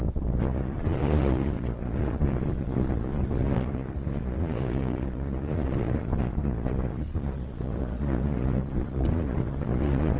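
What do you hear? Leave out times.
Wind buffeting the microphone: a loud, gusty low rumble, broken by a few sharp clicks.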